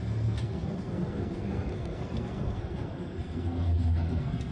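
Steady low rumble inside a cable-car cabin running along its cables, growing louder about three and a half seconds in.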